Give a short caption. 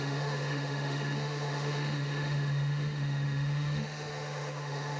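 The 85 hp engine of a home-built jet jon boat running under way, its exhaust unmuffled and loud. The engine note is steady.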